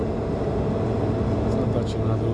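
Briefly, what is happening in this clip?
Steady drone of an airliner's jet engines and airflow heard inside the cabin during flight, with a constant low hum and a few steady tones. A few faint clicks sound now and then.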